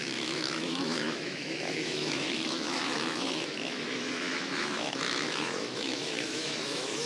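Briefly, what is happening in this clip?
Several motocross bikes racing together, their engines revving up and down continuously, with many overlapping rising and falling whines.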